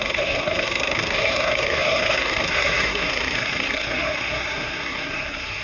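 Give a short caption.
Go-kart engines running through a race, with the pitch rising and falling as the throttle opens and closes through the corners.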